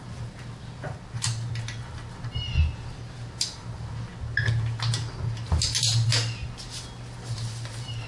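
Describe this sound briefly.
Scattered metal clinks and taps of a socket on an extension and swivel being worked onto a small 10 mm nut deep in an engine bay.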